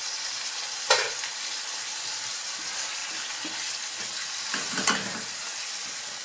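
Sofrito of tomato, vegetables and spices sizzling in a frying pan while a spatula stirs it. There is one sharp knock about a second in and a burst of scraping strokes near six seconds.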